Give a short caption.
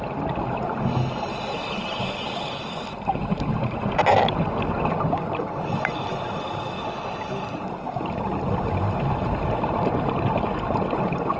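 Scuba regulator breathing and exhaled bubbles heard through a GoPro's underwater housing.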